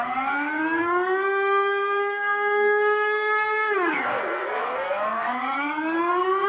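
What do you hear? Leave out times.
Dutch rooftop civil-defence siren (air-raid warning siren) sounding its alarm wail. The pitch drops sharply.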